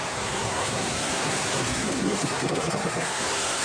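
Steady, loud rush of wind buffeting the microphone, with small sea waves washing onto a sandy shore.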